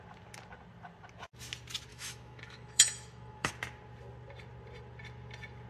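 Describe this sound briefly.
Brake parts being handled: scattered metallic clinks and taps as pads, bolts and the caliper bracket are picked up and set down. Brief rustling comes from a new brake pad box and its plastic-wrapped hardware being opened.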